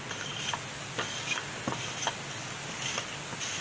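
Sticky lint roller being rolled over the top edges of a jelly roll of fabric strips to pick up cutting fuzz, giving scattered faint ticks as the adhesive lets go of the fabric.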